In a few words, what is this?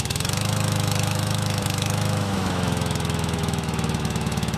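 lawn mower engine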